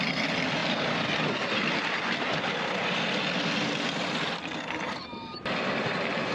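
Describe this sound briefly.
Arctic RazorBack sectional pickup-truck plow pushed along with its blade down, its cutting edge scraping over cracked pavement and gravel.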